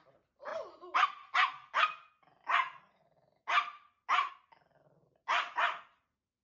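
A dog barking in short, sharp barks, about nine of them, with low growling in between, then a pause near the end.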